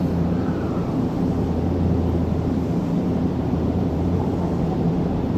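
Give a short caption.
Odakyu 8000 series electric train standing at the platform, its onboard equipment giving a steady low hum with a continuous background rush. The deepest part of the hum fades and returns a few times.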